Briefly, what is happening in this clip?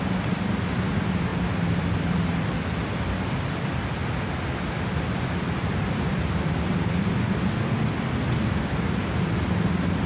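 A steady low droning rumble under an even hiss that holds level throughout, with a faint steady high tone above it.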